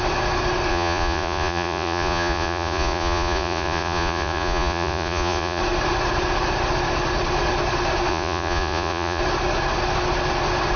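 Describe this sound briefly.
Steady machine hum with a constant tone, running unchanged throughout, with a few soft low bumps.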